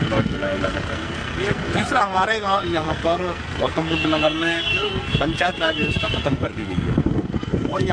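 A man speaking Hindi into a close microphone, with a steady hum of road traffic behind.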